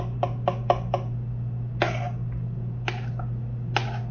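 A quick run of five light taps, about four a second, then three single taps spread about a second apart, over a steady low hum.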